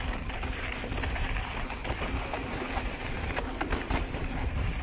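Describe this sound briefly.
Mountain bike riding a dirt trail: steady rush of wind on the microphone and tyre noise, with scattered clicks and knocks from the bike rattling over the ground.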